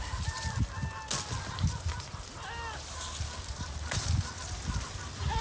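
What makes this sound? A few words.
goat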